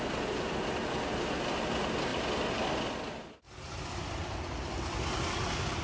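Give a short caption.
Class 37 diesel-electric locomotive with its English Electric V12 engine working hard as it pulls away from a station.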